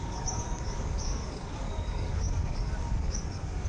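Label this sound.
bird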